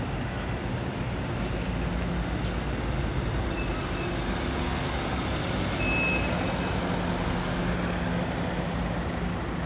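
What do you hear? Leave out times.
Steady urban traffic noise with the low hum of a vehicle engine.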